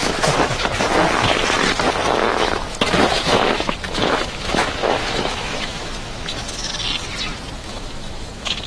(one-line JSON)
{"title": "Gammlia Forest, Umeå - Skiiers out on a Sunday in Gammlia Forest, Umeå", "date": "2011-01-23 11:41:00", "description": "Passing from right to left on a slight downhill, the cross country skiers pass with sounds of the skis swishing and their poles pinging.", "latitude": "63.83", "longitude": "20.29", "altitude": "64", "timezone": "Europe/Stockholm"}